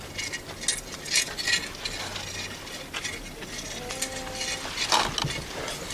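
Scattered light clicks and taps of small objects being handled, with one sharper click about four and a half seconds in.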